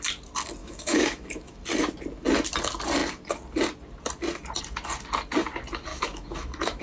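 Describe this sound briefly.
Biting and chewing a crisp, flaky durian pastry: dense crunching and crackling throughout.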